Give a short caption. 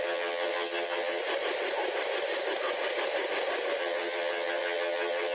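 P-SB11 spirit box sweeping through radio stations, putting out a steady, rapid chop of radio static and fragments through its speaker.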